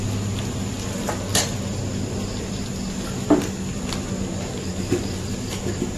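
Mutton frying in oil in a black iron karahi over a wood fire, a quiet steady sizzle with a few faint crackles, the meat's own released water now cooked off. A steady low hum runs underneath.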